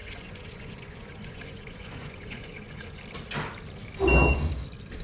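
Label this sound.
water flow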